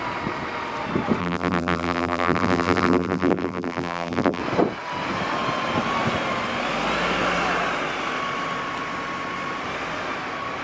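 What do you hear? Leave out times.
Bristol Lodekka FS6G double-decker's Gardner six-cylinder diesel engine pulling away, mixed with the engines of other buses running in the same yard.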